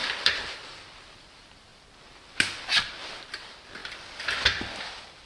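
Three short bursts of clicking and rattling from hands working at the timing chain and cam sprockets of a Mercedes M113 V8: near the start, about halfway and near the end.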